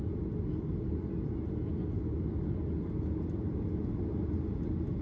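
Steady rumble of a Ryanair Boeing 737's jet engines and airflow, heard inside the passenger cabin. The noise is loud and even, with most of its weight in the low end.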